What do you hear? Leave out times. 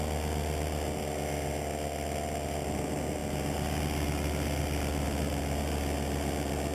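Paramotor engine and propeller running steadily in flight, a loud drone heard close up from the pilot's harness.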